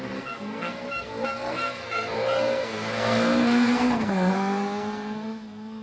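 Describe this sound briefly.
Rally car engines revving hard, the pitch climbing and dropping again and again through gear changes and lifts. The sound comes as several passes cut one after another, each ending in a sudden break.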